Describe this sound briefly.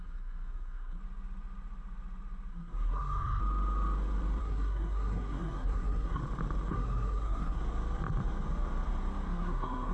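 Go-kart engines heard from on board: a steady low idle on the starting grid with a few sharp clicks and knocks.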